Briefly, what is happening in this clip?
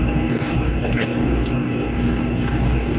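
A steady mechanical hum with several held tones runs throughout.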